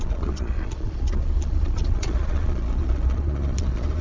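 Steady low rumble of a car's engine and road noise heard inside the cabin while driving, with a few faint clicks.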